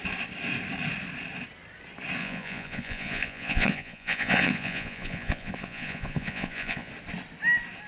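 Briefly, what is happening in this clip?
Handling noise from a GoPro strapped to a child's chest.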